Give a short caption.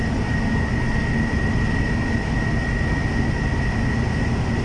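Airport bus driving, heard from inside the cabin.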